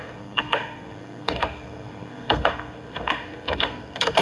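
Computer keyboard keys clicking as a word is typed: single keystrokes and short runs of two or three, with brief irregular pauses between them.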